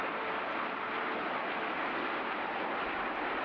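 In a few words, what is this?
jet aircraft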